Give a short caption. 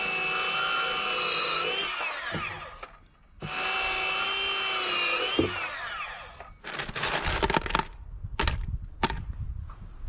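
Ryobi cordless circular saw making three short cuts through scrap boards.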